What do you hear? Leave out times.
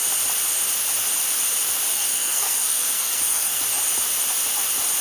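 Steady hiss of background recording noise, with faint scratching of a pen writing on paper.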